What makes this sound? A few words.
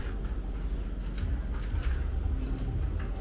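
computer keyboard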